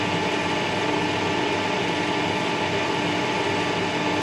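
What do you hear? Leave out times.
Metal lathe running under power, geared for single-point thread cutting: a steady mechanical hum with several even whining tones.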